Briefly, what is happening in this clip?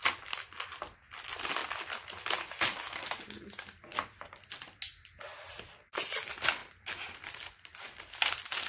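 Plastic candy wrapper and cardboard packaging being handled and opened by hand: irregular crinkling and rustling with sharp crackles.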